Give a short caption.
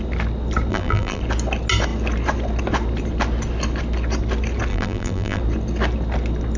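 Close-miked chewing of a mouthful of braised kimchi and saury with rice: many small wet clicks and squelches of the mouth.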